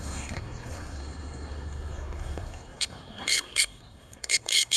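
A faint low rumble, then from about three seconds in a run of short, sharp rasping bursts from the fly reel and line as a trout takes the fly and is hooked.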